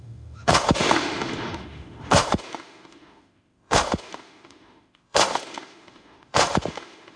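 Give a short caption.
A Walther PPS M2 9mm pistol emptying its six-round magazine.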